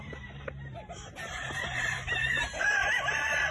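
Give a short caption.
Gamefowl roosters crowing again and again, one crow after another throughout, with some clucking.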